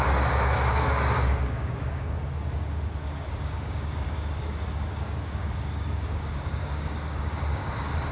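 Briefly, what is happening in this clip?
JR Hokkaido KiHa 40 diesel railcar idling in the station, a steady low engine rumble.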